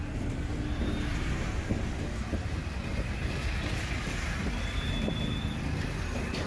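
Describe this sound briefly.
Busy street ambience: a steady rumble of road traffic.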